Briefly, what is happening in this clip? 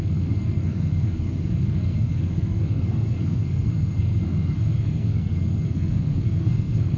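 Cabin noise of a Boeing 777-300ER rolling on the ground: a steady low rumble with the even hum of its GE90-115B jet engines at low power.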